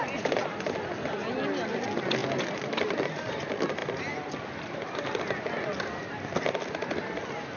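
Park ambience: faint voices of passers-by and footsteps on a stone-paved path.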